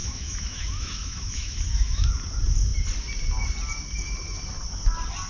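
Outdoor ambience: a steady high-pitched insect drone with scattered bird chirps over a low rumble, the rumble growing louder near the end.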